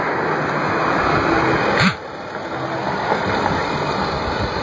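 Steady noise of road traffic, with a sharp knock about two seconds in, after which the noise drops quieter.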